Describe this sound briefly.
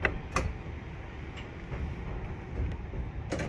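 Toyohashi Railway streetcar running along its track.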